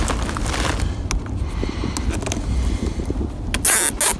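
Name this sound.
cable tie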